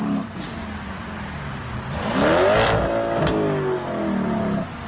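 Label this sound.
car engine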